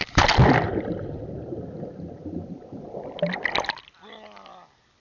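A person splashes into a pond feet first, then there are about three seconds of muffled underwater gurgling and churning from the camera under the surface. A second splash about three and a half seconds in is the surfacing, followed by a short sputter as he blows water out. Everything is heard through an action camera's waterproof case.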